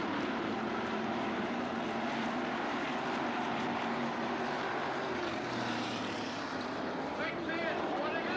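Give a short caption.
Dirt-track modified race cars' V8 engines running hard at racing speed, the pitch rising and falling over and over as cars pass by on the oval.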